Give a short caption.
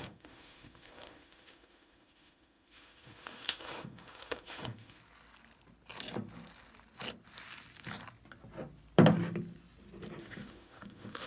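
Hands squeezing and kneading glossy slime mixed with foam beads and sprinkles, giving irregular sticky crackles, clicks and squelches.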